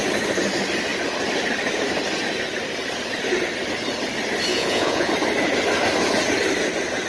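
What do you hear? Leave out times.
CSX mixed freight train's tank cars and covered hoppers rolling past close by, wheels running over the rails.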